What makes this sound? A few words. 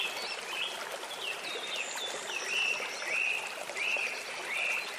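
sparrow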